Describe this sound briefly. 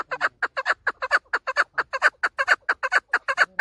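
Female chukar partridge calling.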